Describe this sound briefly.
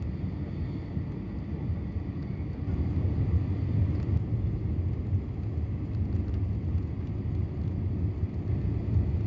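Cabin noise of an Airbus A321-232 taxiing: a steady low rumble from its IAE V2500 engines at taxi thrust and the rolling airframe, with a faint steady high whine.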